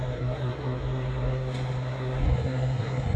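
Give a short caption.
A steady mechanical hum with a strong low drone and overtones, like a motor running.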